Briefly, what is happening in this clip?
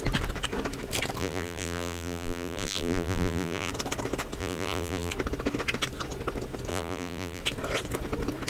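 Close-miked eating of mutton curry with rice: wet chewing, lip smacks and sticky clicks coming in quick, irregular runs over a faint steady hum.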